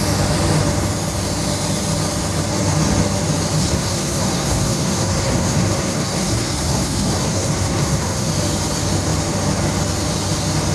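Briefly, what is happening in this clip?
Gravity-feed compressed-air paint spray gun hissing steadily as it sprays paint onto a car body panel, over a low steady hum.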